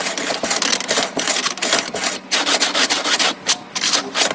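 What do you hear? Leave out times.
Chimney-sweep brush on a rod being pushed up and down inside a stainless steel chimney pipe.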